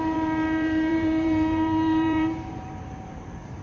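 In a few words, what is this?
train horn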